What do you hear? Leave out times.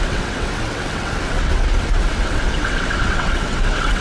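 River water running and gurgling, with light splashing from a hooked trout at the surface.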